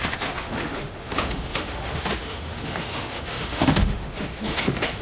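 A man walking out through an office door: footsteps and small clicks, with a low thump about four seconds in.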